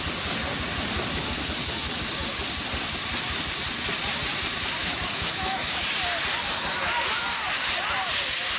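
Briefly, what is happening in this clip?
Rack-railway steam locomotive letting off steam in a loud, steady hiss, with faint voices underneath.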